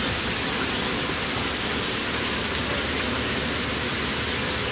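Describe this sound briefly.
Steady frying hiss of a paratha cooking in a metal kadai on a gas stove.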